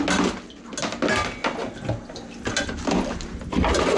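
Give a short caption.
Irregular knocks and metal clanks of pots and tools being moved about and set down around a kitchen sink cabinet.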